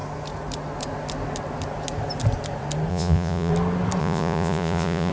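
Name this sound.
clicks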